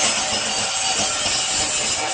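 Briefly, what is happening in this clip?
An angle grinder running steadily against sheet metal, grinding a riveted patch on a door skin and its flattened rivets smooth.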